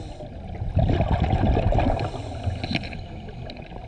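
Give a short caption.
Exhaled air bubbling out of a scuba regulator, heard underwater.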